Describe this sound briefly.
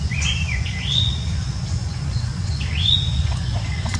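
Birds chirping.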